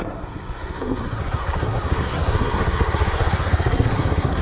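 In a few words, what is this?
motorcycle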